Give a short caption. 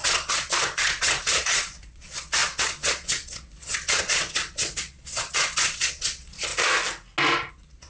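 A deck of tarot cards being shuffled by hand.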